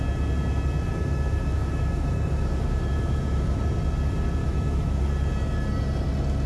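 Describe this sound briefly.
Tour helicopter in flight, its engine and rotor running steadily: a constant low drone with several steady high whining tones over it.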